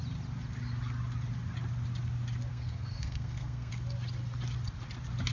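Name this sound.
horse hooves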